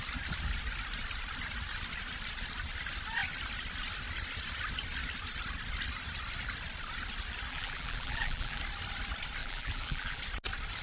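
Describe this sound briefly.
High, thin calls of a small songbird.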